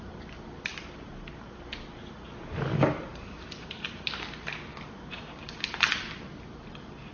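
Chewing a sweet and salty peanut snack bar, with the plastic wrapper crinkling in the hands. Scattered small crackles throughout, louder about two and a half seconds in and again about five and a half seconds in.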